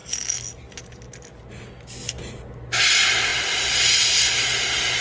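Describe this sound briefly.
A few faint clicks.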